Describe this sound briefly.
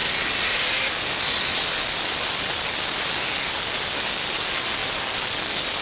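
Handheld angle grinder with an abrasive disc grinding a sheet-steel bumper: a loud, steady high whine over the hiss of the disc on metal.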